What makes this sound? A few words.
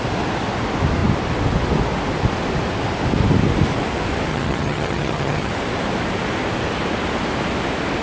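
waterfall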